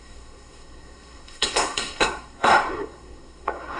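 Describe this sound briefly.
Eating utensil clinking against a dish: a quick run of four or five knocks.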